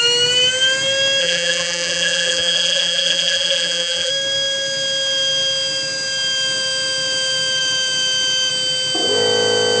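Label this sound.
die grinder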